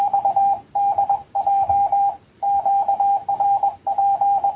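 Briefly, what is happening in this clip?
Morse code from a QCX mini 5 W CW transceiver on 20 m.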